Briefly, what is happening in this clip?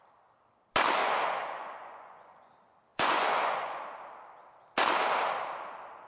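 Ten pistol shots from a Radom P-64 firing 9×18 mm Makarov.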